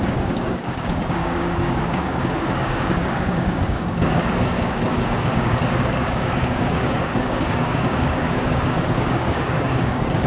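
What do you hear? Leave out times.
Steady drone of a moving intercity coach bus, engine hum and road noise heard from inside the cabin near the windshield.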